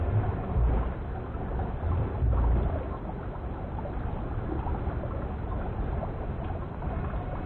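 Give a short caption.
Outdoor ambience: irregular low rumbles of wind buffeting the microphone over a steady faint wash of water trickling into a small fish pond.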